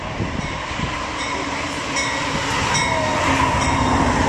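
Amtrak GE P42DC diesel locomotive pulling into the station close by, a steady, slowly building rumble of engine and wheels with regular clicks about every 0.8 seconds from wheels crossing rail joints.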